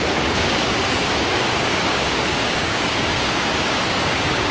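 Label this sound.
background noise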